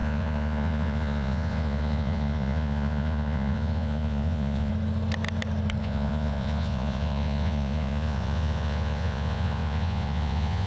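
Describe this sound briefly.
Caterpillar 633 wheel tractor-scraper's diesel engine running under load, a loud, steady low drone whose pitch rises and dips slightly.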